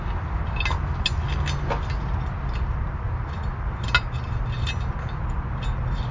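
Scattered light metallic clinks and taps as bolts and washers are fitted by hand into a Dirty Dingo motor-mount adapter bracket on an LS engine block, the sharpest about three and a half seconds in. A steady low rumble runs underneath.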